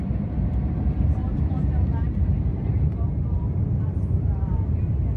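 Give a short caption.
Jet airliner cabin noise as the plane rolls along the runway for takeoff.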